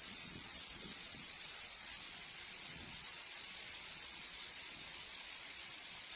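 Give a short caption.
Small ephemeral waterfall, a thin stream falling down a rock face and splashing onto stones.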